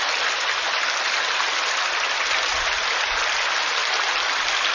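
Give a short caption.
Small stream tumbling over a low rocky cascade into a shallow pool: steady rushing, splashing water.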